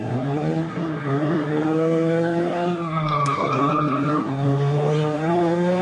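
BMW E30 drift car's engine revving up and down as the car slides, with the tyres squealing in a high whine from about two and a half seconds in to about halfway through.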